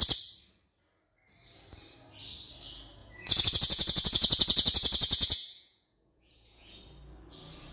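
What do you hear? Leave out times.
A cililin songbird sings loud, rapid-fire trills of quickly repeated high notes.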